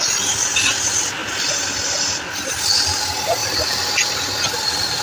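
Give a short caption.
Metal lathe spinning a starter motor armature while its commutator is worked. The commutator is turned with a cutting tool and polished by hand, giving an uneven high squealing hiss with a few sharp ticks.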